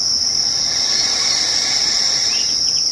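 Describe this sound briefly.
Steady high-pitched chorus of insects trilling without a break.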